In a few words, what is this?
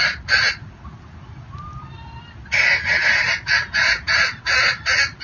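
junglefowl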